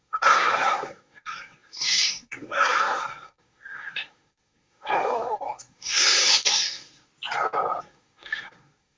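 A man breathing hard, with a series of loud, rushing inhales and exhales about a second apart, from the exertion of wide-stance dumbbell squats.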